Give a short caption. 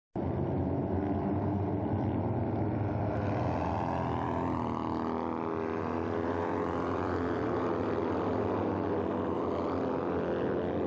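Several kart-cross buggies racing together, their motorcycle-derived engines revving and overlapping, pitches rising and falling as they accelerate and pass.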